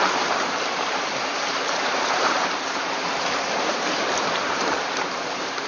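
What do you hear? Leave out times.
Seawater washing and lapping against shoreline rocks, a steady rushing wash.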